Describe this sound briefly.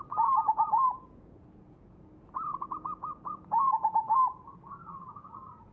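Crossbred zebra dove (perkutut) cooing.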